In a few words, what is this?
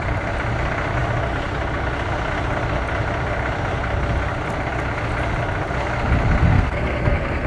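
vehicle engine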